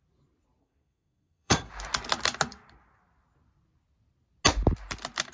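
Two shots from a CZ 457 .22 rimfire bolt-action rifle, about three seconds apart, each followed by a quick run of clicks as the bolt is worked to eject and chamber the next round.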